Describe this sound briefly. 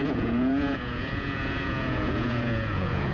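KTM two-stroke motocross bike engine, heard from the rider's helmet camera, revving hard and dropping back over and over as the throttle is opened and closed and the gears change, with a steady rush of noise under it.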